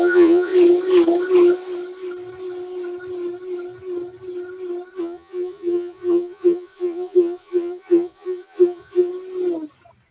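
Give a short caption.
High-speed countertop blender running steadily, liquefying a pomegranate and date salad dressing, with a pulsing flutter over its motor hum.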